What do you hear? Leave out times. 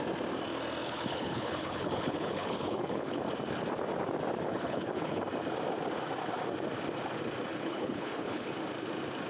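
Motorcycle riding noise: a steady rush of wind and road noise over the Honda CG 125's single-cylinder engine running at cruising speed.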